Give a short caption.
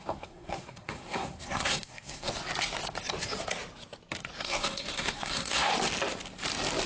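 Packaging being handled by hand.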